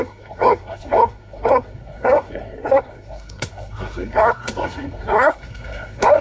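A female Doberman protection dog barking in a steady series, about two barks a second, with a pause of about a second a little past the middle.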